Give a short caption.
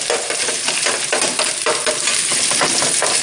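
Chopped onion and garlic sizzling in hot oil in a stainless steel pan while a metal spoon stirs them, clicking and scraping against the pan.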